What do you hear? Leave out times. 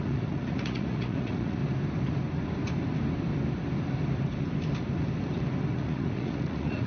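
Steady cabin noise of a Boeing 787-9 airliner in flight, heard from a window seat over the wing: a deep, even rumble of engines and airflow.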